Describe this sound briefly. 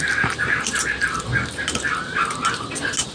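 A wooden spoon clinking and tapping against a glass mixing bowl.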